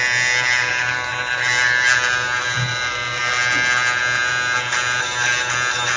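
Small DC motor in a homemade aluminium-tube mini grinder running steadily at free speed with nothing on its bare shaft, a steady electric whine. This is the first test run after wiring, and the motor is working properly.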